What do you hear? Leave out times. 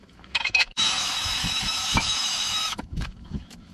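Sharp metallic clinks and knocks of suspension strut parts being handled.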